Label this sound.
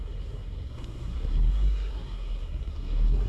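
rumble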